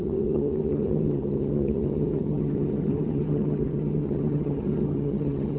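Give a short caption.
Mountain bike being ridden along a trail: wind rushing over the camera's microphone and tyre rumble make a steady, loud, low noise.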